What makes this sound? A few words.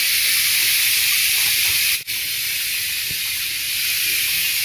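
frying food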